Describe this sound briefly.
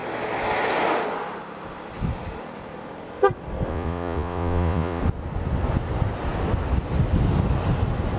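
Wind rushing over the microphone of a riding scooter.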